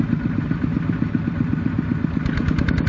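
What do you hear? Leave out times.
Two-wheel walking tractor's single-cylinder diesel engine running steadily with a fast, even chugging while it pulls a loaded rice trailer through deep mud.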